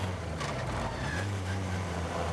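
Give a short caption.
Formula Ford single-seater's engine heard from the cockpit, pulling hard with its note climbing and changing gear.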